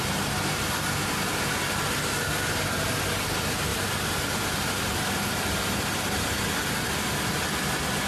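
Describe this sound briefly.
Cotton waste cleaning machine running: a steady motor hum under a broad rushing noise of air and fibre moving through it.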